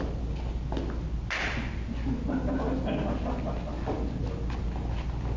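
Dancers' feet stepping on a hall floor, soft scattered taps over a steady low hum, with one sharp hissing scuff about one and a half seconds in, the loudest sound.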